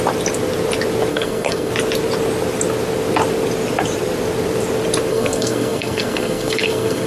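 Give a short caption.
Mother cat and young kittens licking and suckling: soft, scattered wet mouth clicks and smacks over a steady faint hum.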